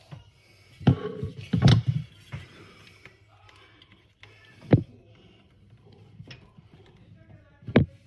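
Handling noise: a plastic light-mounting track knocking and clattering against a wooden kitchen cabinet, with a cluster of knocks about a second in, then single sharp knocks roughly every three seconds.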